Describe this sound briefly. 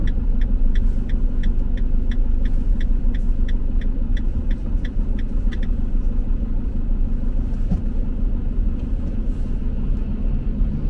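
Vehicle engine and road rumble heard from inside the cab while driving.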